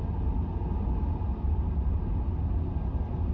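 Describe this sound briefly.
Steady low rumble of a motor vehicle driving on city streets: engine and road noise, unchanging throughout.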